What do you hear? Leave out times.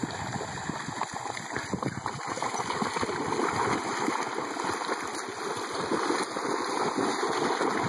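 Australian cattle dogs splashing as they run and wade through shallow creek water.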